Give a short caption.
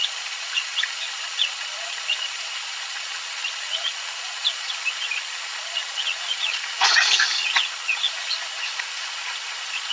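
Chickens clucking and peeping in short, scattered calls.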